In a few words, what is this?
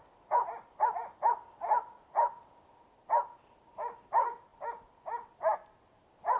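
dog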